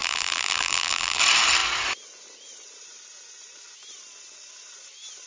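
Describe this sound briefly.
Electric angle grinder with a sanding disc running against a three-blade metal boat propeller blade, a steady grinding noise as the blade surface is cleaned.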